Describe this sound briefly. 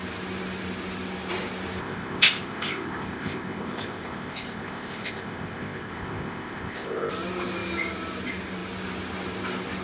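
Steady hum of a commercial wok range, broken by scattered metallic clanks of a carbon-steel wok and steel ladle being handled.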